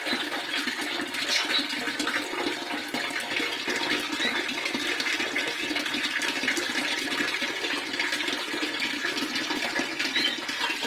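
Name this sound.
running water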